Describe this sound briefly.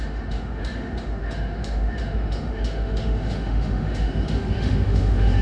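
Approaching freight train led by two EMD SD70ACe diesel-electric locomotives.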